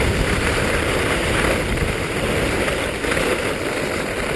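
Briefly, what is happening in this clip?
Wind buffeting the microphone of a camera worn by a skier going downhill, over a hiss of skis sliding on packed snow.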